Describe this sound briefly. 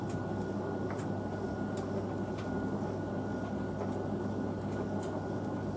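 Hoover VHV68C tumble dryer running: a steady low hum with a thin, constant high tone over it and faint scattered clicks.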